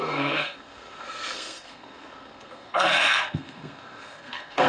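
A man huffing and gasping through the burn of a Carolina Reaper chili he has just eaten: a short vocal exhale at the start, a faint breath, a loud forceful exhale about three seconds in, and a short sharp burst near the end.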